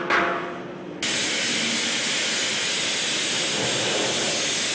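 Two sharp blows on a hanging bronze casting, each leaving a metallic ring, as its ceramic shell mould is knocked off. About a second in, a sudden switch to the loud, steady hiss of a sandblaster blasting the remaining shell off the rough bronze casting.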